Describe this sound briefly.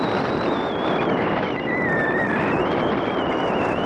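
Wind rushing over a skier's camera microphone and skis hissing over packed groomed snow during a steady downhill run, with a thin wavering whistle throughout.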